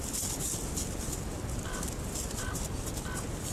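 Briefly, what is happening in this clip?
Steady hiss from a camera trap's microphone. Over it come a few faint short chirps and soft high crackles.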